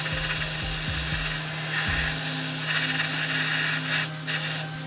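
Hot air soldering gun blowing on a laptop motherboard: a steady hiss of air over a constant low hum, with the air swelling a little now and then. The hot air is melting the solder under a new BIOS chip so that it can be seated.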